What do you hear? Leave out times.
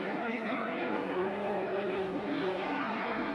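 Stock car engines running as the cars lap an oval track: a steady engine drone with several pitches at once.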